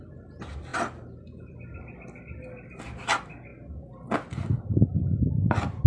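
Kitchen knife cutting pieces of salpo on a plastic cutting board: about six sharp single knocks of the blade on the board, spaced unevenly a second or so apart.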